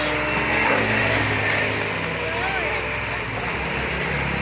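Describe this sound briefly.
Diesel engine of a barge-mounted long-reach excavator running steadily under hydraulic load as it works its bucket.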